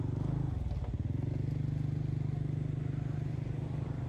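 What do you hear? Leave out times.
Motorcycle engine idling, a steady low hum.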